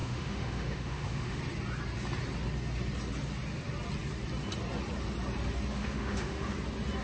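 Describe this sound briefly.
Store ambience: a steady low hum from the building's machinery, with faint voices of other shoppers in the background.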